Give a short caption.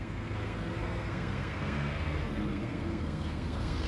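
Motor traffic on the road.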